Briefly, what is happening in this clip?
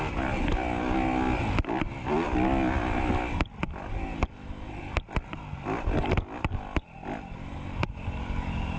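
Motocross dirt bike engine revving hard and backing off again and again, its pitch climbing and falling through the gears, with frequent short sharp knocks.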